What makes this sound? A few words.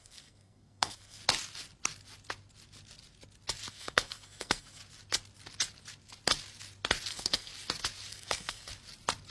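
crackling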